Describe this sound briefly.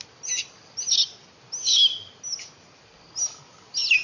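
Young macaque crying.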